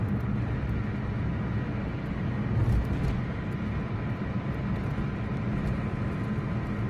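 Engine and road noise heard inside a moving vehicle's cabin: a steady low rumble.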